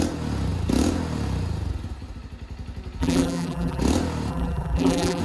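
Honda CRF150L's single-cylinder four-stroke engine running through an aftermarket X6 full exhaust, the throttle blipped about five times in short revs: once near the start, again about a second in, then three more in the second half.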